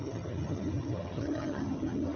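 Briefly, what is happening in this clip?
Lockheed C-130J Hercules turboprop engines and propellers running as the aircraft taxis, a steady hum with a low, slightly pulsing undertone.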